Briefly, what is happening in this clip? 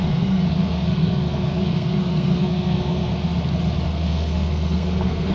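Tata Hitachi Zaxis crawler excavator's diesel engine running steadily while the machine digs and swings, with a few sharp knocks over it.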